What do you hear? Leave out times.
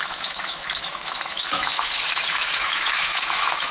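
Chicken skins frying in hot oil in a cast iron skillet.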